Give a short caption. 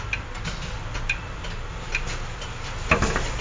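Mechanical chiming clock movement ticking.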